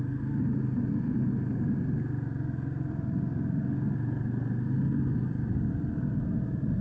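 A 125cc motorcycle engine running steadily at low revs while the bike is ridden slowly.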